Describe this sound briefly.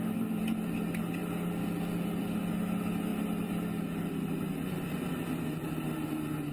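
BRP snowmobile engine running while under way on a trail. Its pitch rises and falls several times as the throttle is opened and eased.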